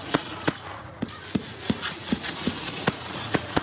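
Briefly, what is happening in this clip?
Fireworks going off.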